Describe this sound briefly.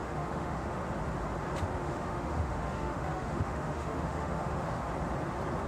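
Airliner cabin noise in flight: a steady rumble and hiss from the engines and airflow, with a few faint clicks.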